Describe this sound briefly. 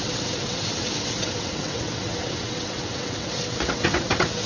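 Vegetable masala sizzling in a nonstick kadai while a steel ladle stirs mashed boiled potatoes into it, the ladle clinking and scraping against the pan in scattered clusters of sharp clicks over a steady frying hiss.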